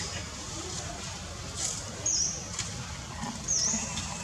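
Short, very high chirps, each dipping and rising in pitch, repeated about every second and a half over a low, steady background hum.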